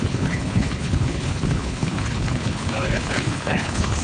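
Steady rain falling on an umbrella held overhead: a dense stream of small drop hits over a low rumble.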